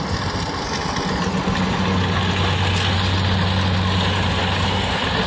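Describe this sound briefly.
Kubota rice combine harvester's diesel engine running steadily under load while it cuts and threshes rice.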